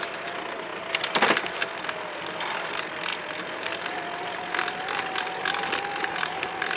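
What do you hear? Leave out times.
Tadpole recumbent trike rolling along a concrete path.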